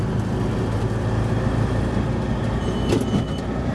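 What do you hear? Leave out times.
Auto rickshaw's small engine running steadily under way through street traffic, with horns from the surrounding traffic sounding now and then.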